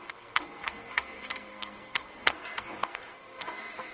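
Small screwdriver tightening the screws of a laptop's copper CPU heat sink: a run of sharp, irregular metal clicks, two or three a second.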